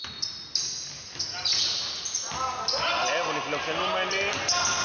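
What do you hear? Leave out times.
Indoor basketball game sounds echoing through a large hall: the ball bouncing on the hardwood court amid players' voices calling out on the floor.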